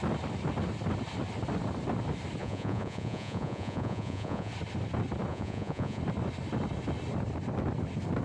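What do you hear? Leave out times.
Sarvodaya Express passenger coach at full speed, recorded at an open doorway: a loud rush of wind with the steady rumble and rapid clatter of wheels on rail.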